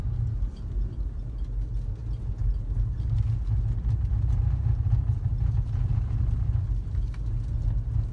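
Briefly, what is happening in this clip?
Vehicle driving, heard from inside the cab: a steady low engine drone with light rattles over it.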